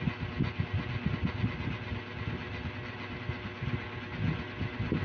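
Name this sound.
thumps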